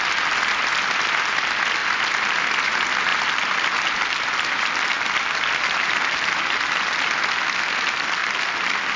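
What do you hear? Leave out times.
A large audience applauding.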